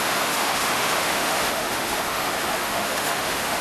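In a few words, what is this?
rain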